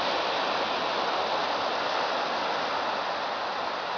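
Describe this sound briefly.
Steady rush of surf washing on the shore, swelling and easing slowly.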